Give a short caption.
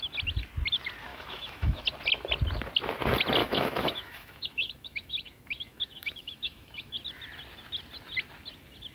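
Young chickens peeping, a continuous stream of short, high chirps.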